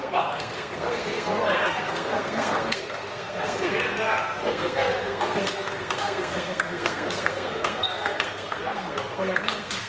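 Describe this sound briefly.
Table tennis balls clicking on tables and bats in rallies at several tables, the ticks coming irregularly and overlapping, over a hubbub of voices in a large hall.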